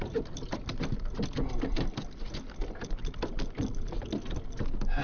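A hooked bluefish thrashing on the line as it is handled, making a rapid, irregular clatter of slaps and knocks.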